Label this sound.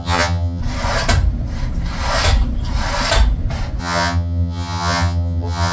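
dog brushing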